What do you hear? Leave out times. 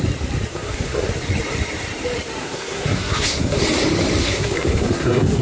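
Strong wind buffeting a phone's microphone.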